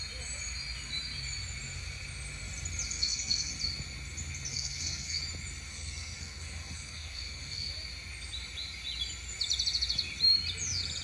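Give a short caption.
Many small birds chirping and twittering together.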